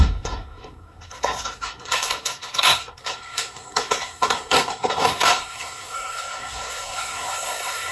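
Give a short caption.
Plastic toy blasters being handled and loaded.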